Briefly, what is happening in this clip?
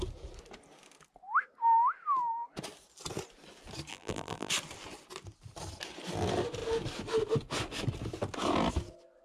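Cardboard boxes and packing tape being cut with a kitchen knife and pulled open: bursts of scraping, rustling and tearing cardboard with sharp knocks.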